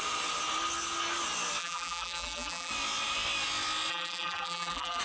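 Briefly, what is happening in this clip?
A DeWalt cordless circular saw cuts through a 2x6 rafter, a plumb cut for a bird's mouth notch. It gives a brief blip.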